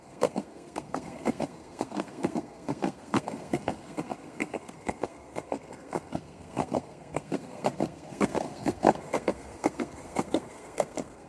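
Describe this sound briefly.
Penny board riding, its wheels rolling with a steady rumble and many quick, irregular clicks.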